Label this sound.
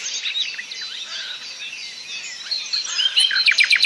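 bird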